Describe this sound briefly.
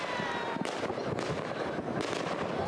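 Aerial fireworks going off overhead: a steady run of bangs and crackling.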